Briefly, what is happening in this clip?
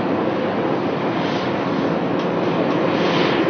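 Airbus A320-200 airliner's jet engines through touchdown and the landing roll.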